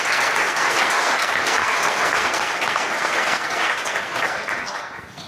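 Audience applauding, many hands clapping steadily, then fading out over the last second.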